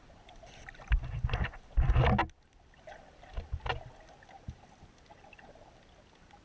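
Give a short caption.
Underwater sound through a waterproof camera housing.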